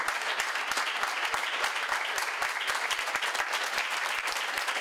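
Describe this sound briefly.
A small audience clapping steadily: dense, continuous hand claps of applause for the performers taking their bows.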